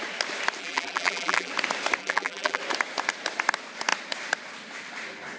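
Audience applauding, a dense patter of hand claps with some single sharp claps standing out, dying away over the last second or so.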